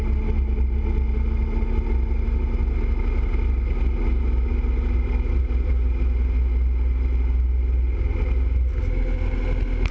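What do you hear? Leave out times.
Touring motorcycle cruising at steady highway speed: a continuous engine drone under heavy wind rumble on the bike-mounted microphone.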